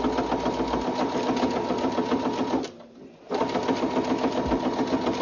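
Electric sewing machine stitching along a zipper in oilcloth at a fast, even pace. It stops briefly about three seconds in, runs again, and stops near the end.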